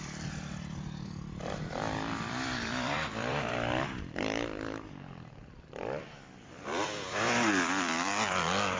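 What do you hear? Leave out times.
Motocross dirt bikes revving, the engine pitch wavering up and down as the throttle is worked, with several loud stretches as bikes come close.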